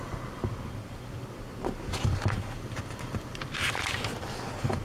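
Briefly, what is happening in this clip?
Pages of a paperback book being turned and handled by fingers.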